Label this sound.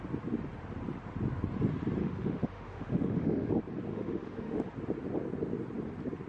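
wind noise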